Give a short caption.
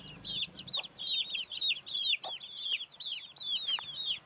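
A brood of domestic chicks peeping nonstop, a dense chorus of short, high, falling peeps, with a hen's low clucking underneath at times.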